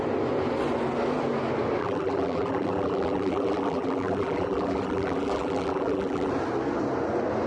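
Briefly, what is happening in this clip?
A pack of dirt late model race cars' V8 engines running hard around a dirt oval, a loud steady roar.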